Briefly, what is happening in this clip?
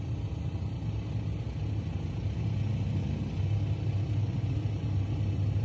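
Dirt-track race car engines running around the oval, their pitch swelling and falling as cars pass.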